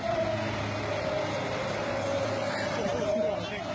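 Doosan 140W wheeled excavator's diesel engine running steadily under load as the boom swings and lifts the bucket, a steady high tone running over the engine hum. Voices are heard faintly over it.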